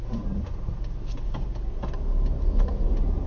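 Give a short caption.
Car driving, heard from inside the cabin.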